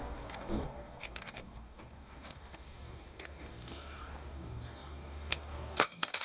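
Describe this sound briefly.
Scattered metallic clicks and clinks as a Bosch starter motor is handled and turned over by hand.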